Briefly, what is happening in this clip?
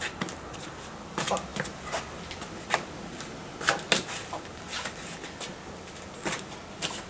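Irregular short, sharp slaps and scuffs, a dozen or more, from two people drilling savate punches, kicks and parries: hands and forearms striking and blocking, and sports shoes shuffling on a stone patio.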